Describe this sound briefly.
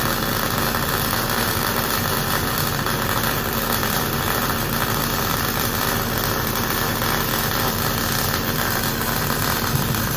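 Arc welding a steel top plate onto a steel post: the welding arc runs steadily, with a steady hum underneath.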